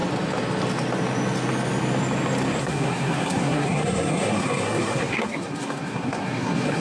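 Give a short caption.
Tractor-trailer's diesel engine and road noise heard from inside the cab while driving at town speed: a steady drone with a faint high whine.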